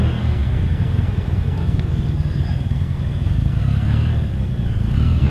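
Side-by-side UTV engine running at low revs as it crawls over rock. The revs rise briefly at the start and again near the end.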